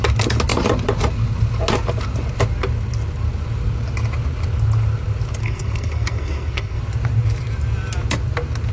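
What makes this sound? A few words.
race car handling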